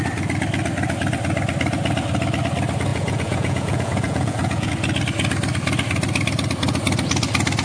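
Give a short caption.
Harley-Davidson Fat Boy's V-twin running through a Vance & Hines Big Radius exhaust, idling steadily.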